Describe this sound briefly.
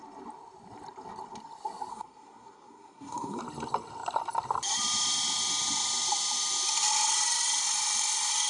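Uneven underwater bubbling and gurgling of scuba divers at work, with irregular bursts.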